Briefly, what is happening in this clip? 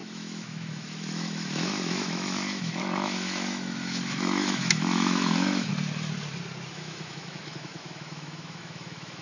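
Motocross dirt bike engines revving up and easing off over and over as the bikes ride the track and take jumps. The loudest run of revving.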